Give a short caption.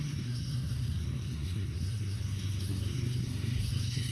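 Freight train's hopper cars rolling past close by: a loud, steady rumble.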